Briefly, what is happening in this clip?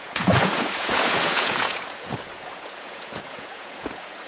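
Stream flowing.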